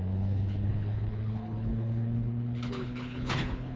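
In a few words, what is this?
vehicle engine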